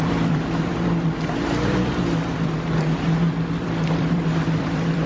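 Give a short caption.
Personal watercraft engine running at low speed with a steady hum.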